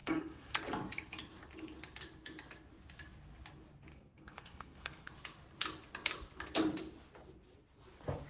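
Scattered sharp clicks and light metal knocks as the tailstock quill and slide handwheels of a Colchester Chipmaster lathe are worked by hand, with a cluster of the loudest clicks about six to seven seconds in.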